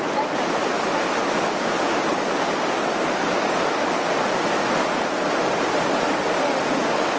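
Steady rushing noise of river whitewater rapids, an even, unbroken wash of churning water.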